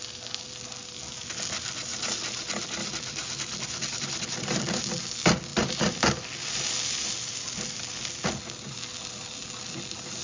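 Grilled cheese sandwich sizzling and crackling as it fries in a nonstick frying pan, with a quick cluster of sharp clicks a little past the middle and one more click a couple of seconds later.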